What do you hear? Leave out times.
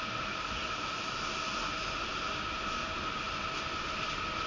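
Inside the cab of a Yurikamome rubber-tyred automated guideway train.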